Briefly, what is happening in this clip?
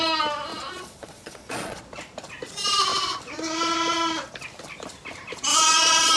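Zwartbles lambs bleating again and again.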